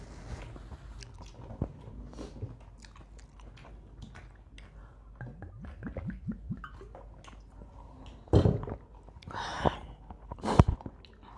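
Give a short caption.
Close-miked eating: chewing and crunching of crisp-fried chicken and rice eaten by hand, with many small clicks and smacks.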